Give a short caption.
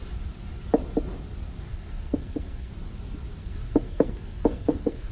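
About a dozen short, irregular clicks and taps of writing on a lecture-room board, over a low steady room hum.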